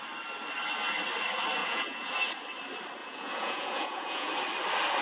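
Jet engines of an Airbus A320-family airliner running at high power as it rolls along the runway: a steady jet roar with a faint high whine, growing louder about halfway through.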